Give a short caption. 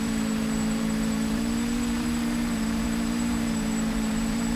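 TBS Discovery Pro quadcopter's electric motors and propellers humming steadily while it hovers, heard from the GoPro on its frame. The several pitches of the hum shift slightly as the flight controller adjusts motor speeds to hold position. A thin, steady high-pitched whine runs beneath it.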